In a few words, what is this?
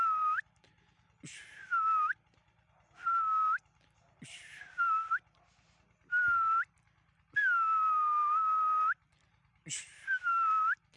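whistling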